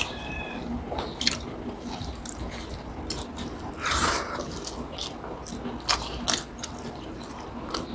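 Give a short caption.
Close-miked chewing of rice and egg curry eaten by hand, with wet smacks and sharp mouth clicks.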